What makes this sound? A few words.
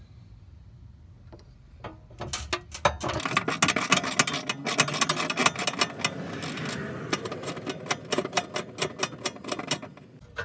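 ratchet wrench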